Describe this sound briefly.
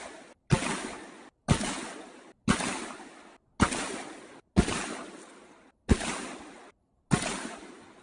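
Saiga 12 semi-automatic 12-gauge shotgun firing a long string of shots.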